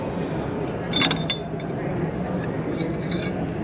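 A few sharp metal clinks with a brief ring about a second in, as the bent chrome pipe is worked out of the pipe bender's die and clamp. Steady crowd chatter runs underneath.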